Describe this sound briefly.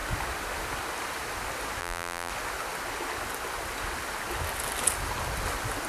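Wind gusting on the microphone over a steady hiss of rain.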